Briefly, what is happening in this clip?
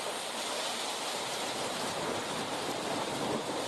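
Heavy rain pouring down in a thunderstorm: a steady, dense hiss of downpour.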